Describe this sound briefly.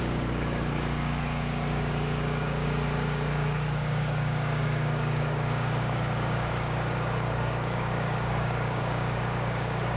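Honda-powered Ridgid portable generator running steadily on natural gas after its conversion, a constant engine hum with no change in speed.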